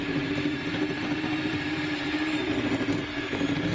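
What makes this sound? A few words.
hand mixer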